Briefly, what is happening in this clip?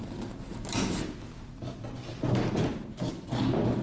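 Power supply cables being handled and their connectors pushed into the Ethernet/PoE ports of microwave link units packed in a cardboard box: scattered clicks and knocks with light rustling of cable and cardboard.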